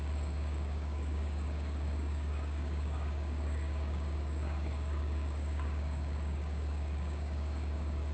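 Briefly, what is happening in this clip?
A standing Long Island Rail Road diesel train idling at the platform. It makes a loud, steady low drone with a few faint, even hums above it, unchanging throughout.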